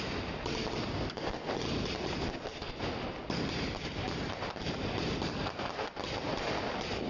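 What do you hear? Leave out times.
Fireworks and firecrackers going off in a dense barrage: rapid, overlapping bangs and crackling with no let-up.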